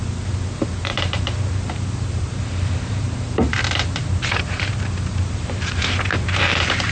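Irregular creaks and sharp clicks, the loudest about three and a half seconds in and near the end, over a steady low hum.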